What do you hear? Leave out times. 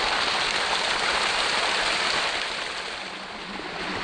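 Water rushing and splashing from a small waterfall pouring over a stone wall into a rocky stream.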